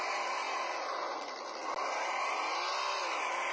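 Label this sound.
engine sound module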